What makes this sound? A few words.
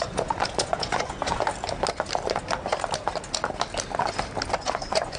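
horse hooves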